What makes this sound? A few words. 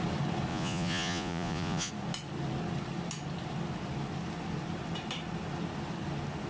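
spoon stirring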